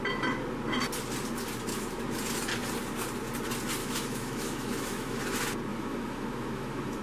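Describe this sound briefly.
A steady low mechanical hum throughout.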